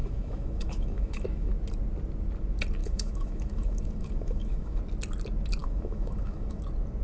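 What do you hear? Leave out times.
Close-up eating sounds: a person chewing and biting into shrimp-boil food, including a peeled boiled egg, with many small wet mouth clicks.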